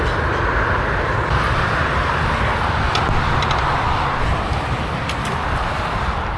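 Steady outdoor noise of passing road traffic, with a few sharp clicks about three seconds in.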